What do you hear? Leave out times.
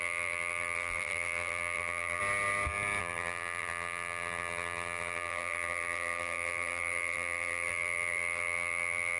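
C class racing hydroplane's two-stroke outboard engine running flat out, heard from on board the boat.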